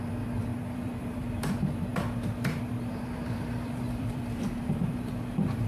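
Plastic base cover of a Dell laptop being pressed back into place by hand: three sharp clicks of its clips snapping in, about half a second apart, a few soft knocks of plastic, and a louder knock near the end, over a steady low hum.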